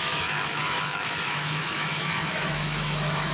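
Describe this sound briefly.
Electric pet-grooming clippers running steadily with a constant motor hum as the blade shaves through a dog's matted coat.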